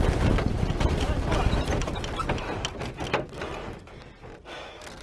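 Rushing noise and rattling inside the cockpit fairing of the Aerocycle 3 human-powered aircraft, with many sharp knocks. It dies away over the second half as the aircraft slows.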